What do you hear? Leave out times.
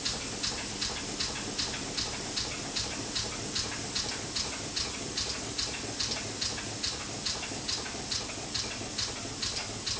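1923 R. Wolf steam engine running, with a steady steam hiss and even, rhythmic beats.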